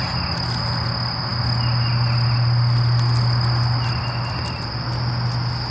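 Steady high-pitched insect trill, typical of crickets, with faint short chirps about every two seconds. A low drone swells to its loudest around the middle and then fades back.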